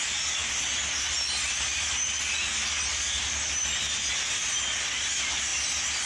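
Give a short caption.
A large flock of European starlings chattering all at once: a steady, dense wash of many overlapping high calls with no pauses.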